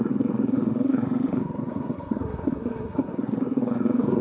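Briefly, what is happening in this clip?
Motorcycle engine running under way in city traffic.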